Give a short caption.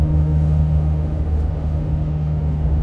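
Electric car driving at a steady speed, heard from inside the cabin: a steady low drone made of a few unchanging tones over road rumble.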